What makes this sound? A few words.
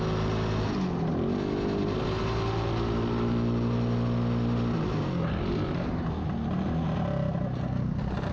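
go-kart engine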